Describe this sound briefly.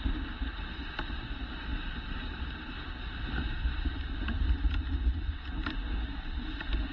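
Dogsled runners sliding steadily over a packed snow trail, a continuous rushing hiss, with wind rumbling on the microphone and a few faint ticks and knocks from the sled.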